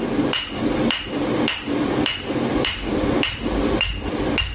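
Hand hammer striking the upturned end of a red-hot steel hardy cut-off blank on an anvil, about two even blows a second, each with a short metallic ring. The smith is dressing out the fish lipping (the cupped, spread-out rim) on the end of the bar.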